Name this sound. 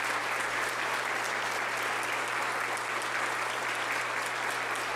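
applause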